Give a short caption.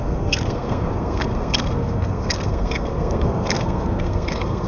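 Orange-and-white cat purring while being stroked.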